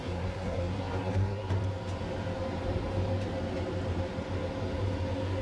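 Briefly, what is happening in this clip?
Steady running noise of a moving Amtrak passenger car heard from inside its lavatory: a continuous rumble with a few constant hum tones.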